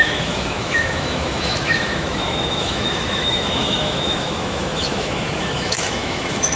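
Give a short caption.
Outdoor ambience with a bird calling over and over.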